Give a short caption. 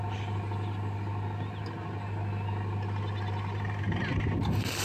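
Diesel engines of a Massey Ferguson 7250 DI tractor and a JCB backhoe loader running steadily.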